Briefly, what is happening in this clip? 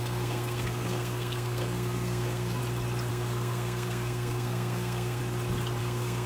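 Aquarium water trickling and pouring steadily, with faint scattered ticks, over a steady low hum.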